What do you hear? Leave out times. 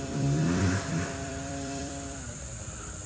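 Small dirt bike engine revving.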